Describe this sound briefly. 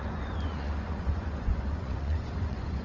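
Steady low outdoor rumble with no distinct events.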